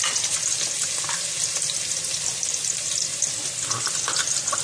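Garlic frying in hot oil in a pot, a steady sizzling hiss with fine crackling and a couple of sharp ticks.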